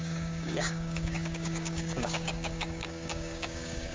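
Many small sharp clicks and taps of a hand working among granite boulders and a cast net while freeing a caught fish. A steady, engine-like hum with several tones runs underneath.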